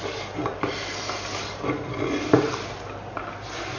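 Diced vegetables being pushed by hand off a wooden cutting board into a glass bowl of batter: a soft, continuous scraping rustle of hand and pieces sliding over the wood, with a few light knocks.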